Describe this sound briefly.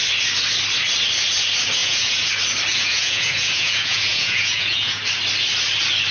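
Budgerigars chattering and chirping continuously, a dense chorus of many birds at once.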